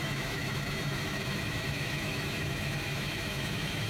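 Toilet tank fill valve running as the tank refills, heard as a faint, steady hiss of water.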